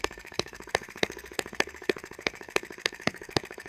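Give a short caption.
Microcosm M12 (Eachine ET5) miniature single-cylinder four-stroke petrol engine at a very slow idle.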